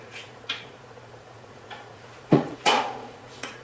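Drinking soda from a can, with faint sips and swallowing clicks. In the second half come a few louder, sudden sounds: a knock as the can is set down, and breathy mouth sounds.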